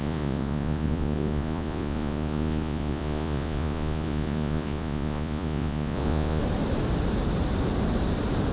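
Steady rush of whitewater: river rapids pouring over a rock ledge and falls. About two-thirds of the way through the rush changes abruptly and grows slightly louder as a bigger waterfall takes over.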